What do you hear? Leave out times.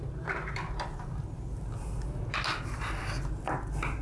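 Screwdriver turning out the small screws that hold the sheet-metal cover over the cleaning blade of a Toshiba e-Studio 856 copier drum unit. Scattered sharp metallic clicks and clinks come as the screws and the steel plate are handled, over a steady low hum.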